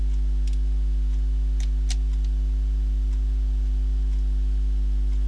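Steady low electrical mains hum on the recording, with a few faint, sharp clicks.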